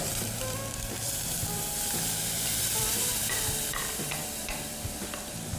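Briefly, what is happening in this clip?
Shrimp and squid in green curry paste sizzling in a saucepan as coconut cream is poured in and stirred with a wooden spatula, with scattered clicks of the spatula against the pan.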